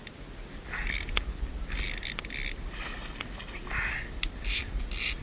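Water splashing in several short bursts as a hooked fish thrashes at the surface beside the boat and into a landing net.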